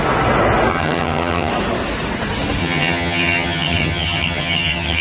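High-speed electric passenger train passing close at speed, a Pendolino: a loud rush of wheel and air noise. About three seconds in it gets suddenly louder, with a steady beat of pulses about two and a half a second as the carriages go by.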